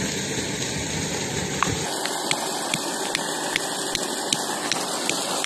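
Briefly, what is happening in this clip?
Stone pestle pounding peeled ginger and garlic in a small stone mortar, crushing them to a paste.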